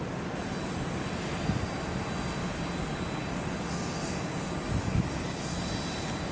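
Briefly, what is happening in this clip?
Steady, even rushing jet engine noise of a twin-engine business jet on approach to land.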